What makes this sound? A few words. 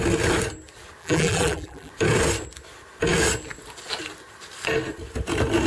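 file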